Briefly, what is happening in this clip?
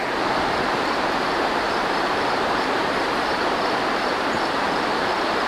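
River water rushing over shallow rapids: a steady hiss of flowing water.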